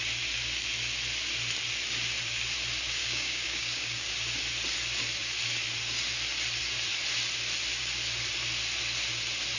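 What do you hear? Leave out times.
Marinated beef bulgogi sizzling steadily in a frying pan with no oil. A steady low hum runs underneath.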